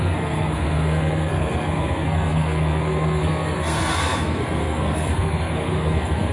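Steady low rumbling hum, with a short hiss about four seconds in.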